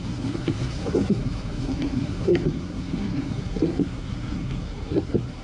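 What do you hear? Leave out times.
Inside a car driving through heavy rain: steady engine and tyre rumble on the wet road, with rain on the car.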